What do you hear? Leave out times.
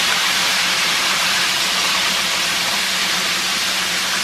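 Breaded chicken breasts deep-frying in hot oil in a stainless steel pot: a steady, dense sizzle of bubbling oil.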